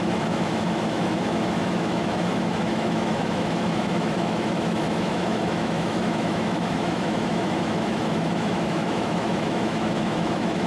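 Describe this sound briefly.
Steady low machine hum with an even hiss.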